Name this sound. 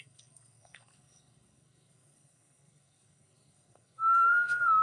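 whistling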